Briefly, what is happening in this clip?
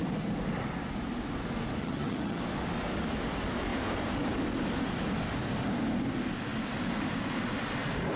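Boeing 737 jet engines at takeoff thrust during the airliner's takeoff roll: a loud, steady jet roar.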